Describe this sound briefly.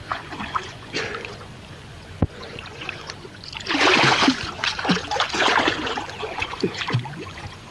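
River water splashing and sloshing in irregular bursts as a person swims and wades through it, pulling a branch along.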